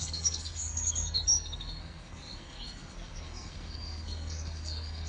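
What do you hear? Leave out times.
Several small birds chirping and calling in the trees.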